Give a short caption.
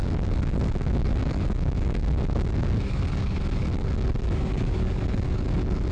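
Suzuki GSX-R600 inline-four engine running at cruising speed, heard under heavy wind rush at a helmet microphone. Its note drifts gently up and down without sharp revs.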